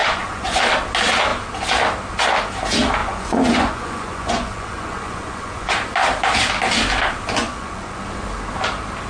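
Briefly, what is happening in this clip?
Rummaging through small hard objects.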